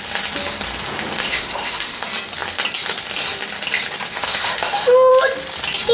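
Boiled eggs sizzling in hot oil in a kadai, with a metal utensil scraping and clinking against the pan as they are lifted out. A short high-pitched sound about five seconds in is the loudest moment.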